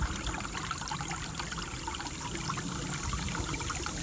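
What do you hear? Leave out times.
Shallow forest creek trickling and gurgling as it runs over and between mossy rocks.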